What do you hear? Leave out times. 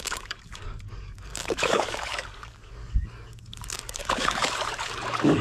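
Shallow marsh water sloshing and splashing in irregular bursts.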